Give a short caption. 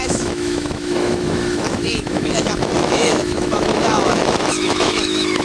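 Honda motorcycle engine running at a steady speed while riding in traffic, with wind rushing over the microphone.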